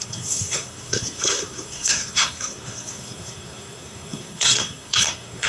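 A deck of oracle cards being handled and shuffled by hand: faint, scattered clicks of card edges, with three or four sharper clicks near the end.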